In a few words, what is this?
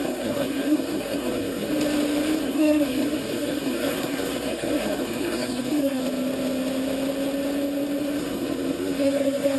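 go-kart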